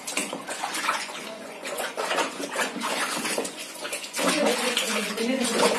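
Water sloshing and splashing in a plastic tub as hands rub and scoop water through a wet cat's fur, in short irregular splashes.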